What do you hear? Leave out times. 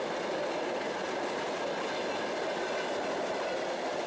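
A loaded freight train of tank cars and boxcars, behind a VL10U electric locomotive, rolling past at speed: a dense, steady noise of wheels on rails.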